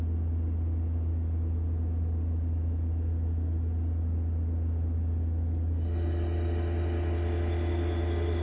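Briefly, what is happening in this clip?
1994 Toyo crystal pleating machine running.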